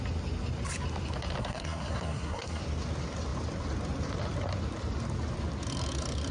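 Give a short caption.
City street noise heard from a bicycle riding over rain-wet pavement.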